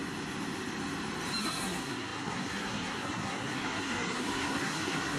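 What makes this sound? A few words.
motor grader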